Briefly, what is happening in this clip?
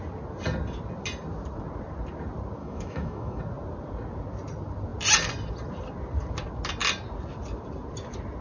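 Scattered clicks, taps and knocks of a copper-pipe loop and fiberglass pole being handled and tied together with wire, with a few louder knocks spread through.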